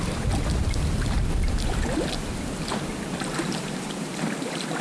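An inflatable boat being rowed: light splashes and small knocks from the oars and hull. Wind rumbles on the microphone for the first couple of seconds.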